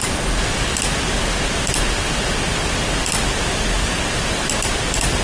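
Computer mouse button clicking seven times at uneven intervals, the last three close together, faint over a low background hiss.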